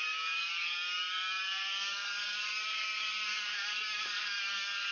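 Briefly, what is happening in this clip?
Vortex MiniRok 60 cc single-cylinder two-stroke kart engine at racing revs, heard from on board. Its pitch climbs steadily along each straight and drops sharply several times as the driver lifts for the corners.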